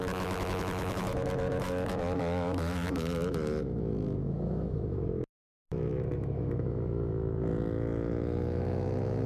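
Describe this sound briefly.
Motorcycle engines revving and accelerating in rising and falling surges, heard from a camera on a moving motorcycle as other bikes ride alongside.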